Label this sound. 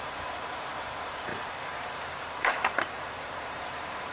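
knocks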